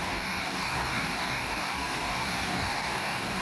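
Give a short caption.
Steady, loud rushing noise that holds an even level throughout, like a running fan or motor.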